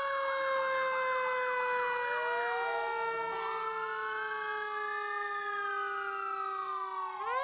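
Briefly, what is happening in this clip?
Fire truck siren wailing.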